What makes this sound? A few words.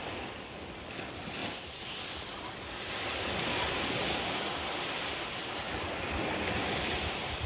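ocean waves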